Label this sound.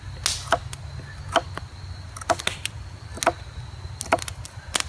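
knife carving wood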